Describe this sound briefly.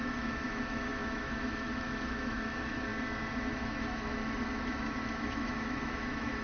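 Commercial food processor puréeing roasted eggplant over a steady hum of kitchen machinery.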